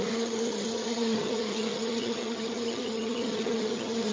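A honeybee colony buzzing at its hive: a steady, unbroken hum.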